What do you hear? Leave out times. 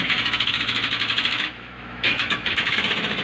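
Jackhammer hammering in long bursts of rapid strokes, stopping and restarting.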